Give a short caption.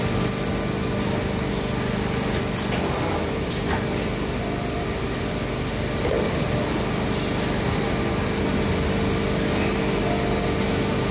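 Plastic injection moulding machine running, a steady hum from its motor and hydraulic pump with a few short clicks and knocks from handling at the machine.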